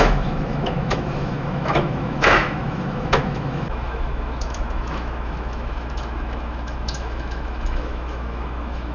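A plastic kick panel is slid and snapped onto the base of a refrigerator, giving a few knocks and clicks, the loudest about two and a half seconds in. After that comes a steady low hum with a faint hiss as water runs from the refrigerator's door dispenser into a plastic pitcher.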